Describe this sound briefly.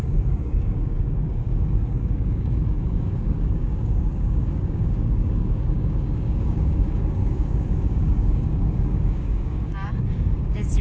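Steady low rumble of a car's road and engine noise heard from inside the moving cabin.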